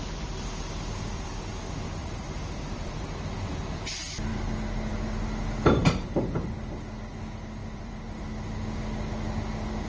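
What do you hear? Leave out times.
Ol49 steam locomotive standing at the platform, hissing steam steadily.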